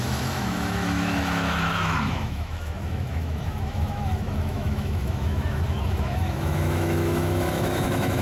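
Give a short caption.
Drag-racing cars' engines revving and running loud, mostly at held pitches.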